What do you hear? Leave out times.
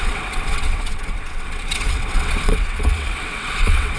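Downhill mountain bike descending a rough dirt trail, heard from a helmet-mounted camera: wind buffeting the microphone as a steady low rumble, with frequent rattles and knocks from the bike over stones and roots.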